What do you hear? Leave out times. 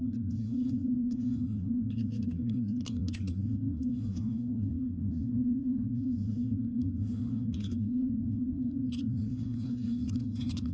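A steady low hum throughout, under soft scraping and tapping as foam shapes and a glue stick are handled on a cardboard printing plate.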